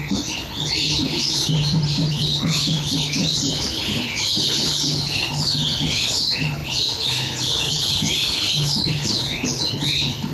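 Many small birds chirping, short high chirps overlapping without pause, over a low steady hum.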